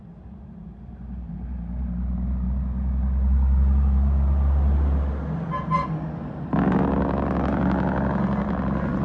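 Diesel engine of a dump truck approaching, a deep drone that grows steadily louder over the first few seconds, with a short horn toot about six seconds in. Near seven seconds it gives way suddenly to a louder, closer heavy-truck engine as a tractor-trailer tanker passes.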